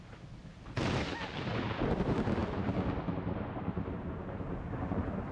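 A massive, close thunderclap breaks suddenly about half a second in and rolls on as a long, heavy rumble.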